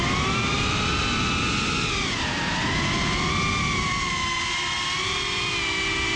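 Brushless motors and propellers of a GEPRC CineLog 35 FPV cinewhoop, heard close up from the GoPro mounted on it. They whine over a steady rush of prop wash, the pitch rising and falling with the throttle: it climbs at the start, dips about two seconds in, then rises again and holds fairly steady.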